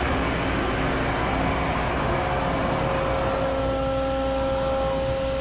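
ShopSabre PRO408 CNC router starting a job: the spindle runs with a steady whine while the gantry moves the head over the workpiece, over a steady rush from the vacuum hold-down and dust collector. More steady tones join about halfway through as the head moves in.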